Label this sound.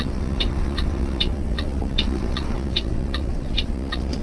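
truck engine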